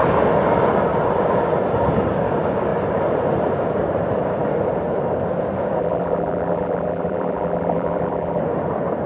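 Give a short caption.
Freight train going by and moving away: the rear GE AC4400CW locomotive passes with a steady whine over its rumble.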